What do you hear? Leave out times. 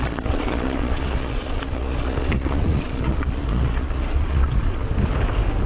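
Wind buffeting the microphone and mountain bike tyres rolling over a gravel track during a descent, with scattered clicks and rattles from stones and the bike.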